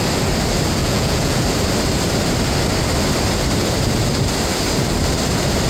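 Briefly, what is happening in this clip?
Pozo de los Humos waterfall, a heavy flow of water plunging down a rock face into a pool: a steady, loud rushing, with some uneven low rumble.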